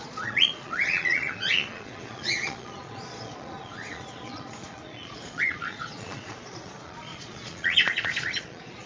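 Cockatiel flock calling: short rising chirps in clusters, the busiest about half a second in and again near the end.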